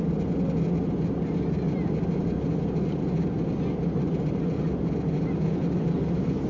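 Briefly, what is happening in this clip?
Airliner cabin noise in cruise: a steady, loud, low roar of the jet engines and rushing air, with no change in pitch or level.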